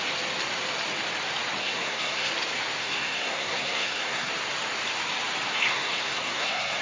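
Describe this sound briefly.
Steady rain falling on a flat concrete rooftop and its puddles, an even hiss, with several short bursts of bird chirping over it.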